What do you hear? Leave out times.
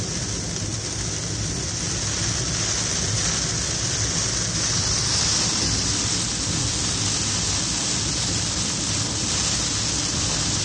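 Heavy rain pelting a car's roof and windshield, heard from inside the cabin while driving, over a steady low hum of road and engine.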